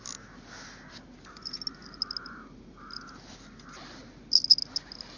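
Runs of short, high chirping calls, one run a little past a second in and a louder one about four seconds in, with scattered clicks over a low steady background hum.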